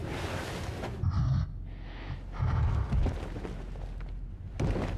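A breathy sigh, then a few dull low thuds and a short sharp breath-like sound near the end.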